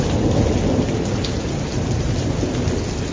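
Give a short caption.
Thunderstorm: steady rain with rolling thunder.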